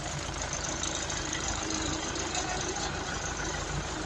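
Tractor engine idling steadily in a workshop during a repair test run.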